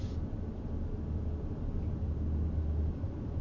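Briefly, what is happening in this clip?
Steady low rumble of a motorhome's engine and running gear, heard from inside the cab through a dash camera as it moves slowly aboard.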